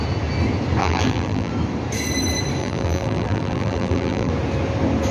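A coupled string of Indian Railways electric and diesel locomotives rolling slowly during shunting, with a steady low rumble from the wheels and running gear. A brief, high wheel squeal comes a little over one and a half seconds in, and a steady hum joins shortly after.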